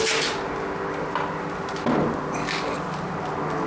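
Breaker bar with a 14 mm socket on a Kawasaki KLR 650's cylinder head bolt being pulled to break the bolt loose: a few metallic clicks and knocks, the loudest about two seconds in, over a steady low hum.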